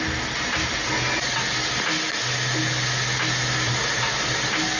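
Bambu Lab A1 Mini 3D printer running its pre-print calibration: a steady fan hiss, with short stepper-motor tones as the print head and bed move. A lower motor tone holds for about a second and a half in the middle, and a few sharp clicks sound along the way.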